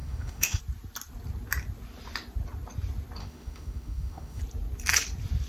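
Close-miked chewing of homemade spinach and jerk chicken pizza, with small wet mouth clicks. There is one louder crunchy bite into the slice about four and a half seconds in.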